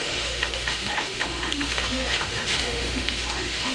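Cooked rice frying in oil in a frying pan, sizzling steadily, while a wooden spatula stirs and scrapes through it in frequent short strokes.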